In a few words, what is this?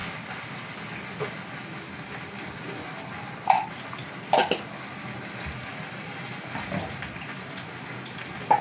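frying food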